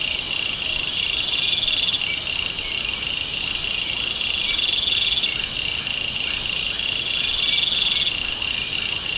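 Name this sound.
night insects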